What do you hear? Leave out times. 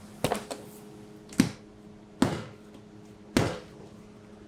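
Bread dough being cut with a metal bench scraper and worked by hand on a metal sheet pan and counter.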